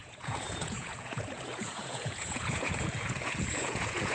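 Water churning and sloshing as people wade and swim in shallow water: an irregular low wash with small splashes, slowly growing louder.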